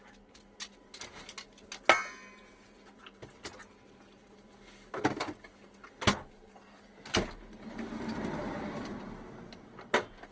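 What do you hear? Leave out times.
Kitchen clatter in a camper van's small interior: scattered clicks and knocks of dishes and cupboard fittings being handled.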